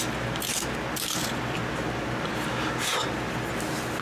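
A Derwent Coloursoft coloured pencil being turned in a small handheld sharpener: short scrapes about twice a second as the blade shaves the wood and wax core. They stop about one and a half seconds in, and are followed by one louder scrape about three seconds in and a short click near the end.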